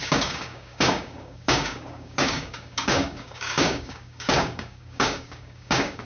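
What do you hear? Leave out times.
Gloved punches landing on a hanging water-filled rubber heavy bag: a long series of sharp impacts, thrown in quick combinations of two to several strikes with short pauses between them.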